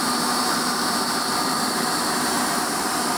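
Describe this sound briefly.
A hand-held power sanding pad grinding against a spinning wooden bowl on a lathe, with a high motor whine and the rasp of abrasive on wood.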